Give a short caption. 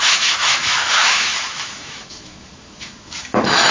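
A paper towel rubbed in spells of strokes over the rough, bare surface of a sandblasted pan.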